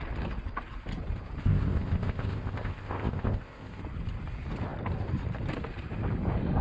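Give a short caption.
Wind buffeting the on-bike camera microphone over the clatter of a mountain bike descending a dry, rocky dirt trail at speed, with many short knocks and rattles from the bike and tyres on the rough ground.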